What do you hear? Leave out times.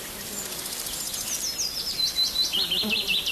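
A songbird singing.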